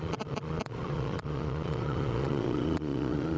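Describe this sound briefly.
Motorcycle engine running steadily while riding.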